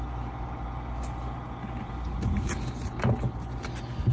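A comic book in its plastic sleeve being handled and set onto a wire display stand: a few light clicks and knocks, the loudest about three seconds in, over a steady low hum.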